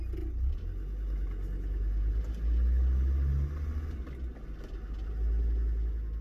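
Land Rover Td5 five-cylinder turbodiesel engine heard from inside the cab as the vehicle pulls away and accelerates at low speed, a heavy low rumble that swells twice as it pulls.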